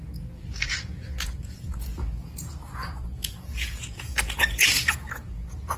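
A cloth towel rubbing and patting a small wet monkey dry: scattered soft rustles and scrapes, with a louder cluster of crackly noises near the end.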